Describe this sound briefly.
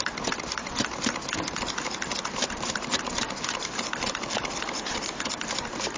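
Willcox & Gibbs chain-stitch sewing machine stitching denim.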